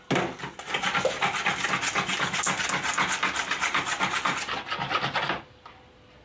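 Fork beating a runny cake batter of eggs, sugar and melted margarine in a plastic bowl by hand: rapid scraping strokes against the bowl, stopping about a second before a single short knock near the end.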